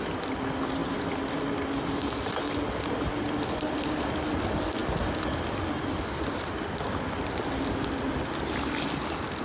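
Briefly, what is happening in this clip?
Bicycle rolling along a wet path: steady tyre noise on the damp surface, with a few sharp clicks from bumps along the way.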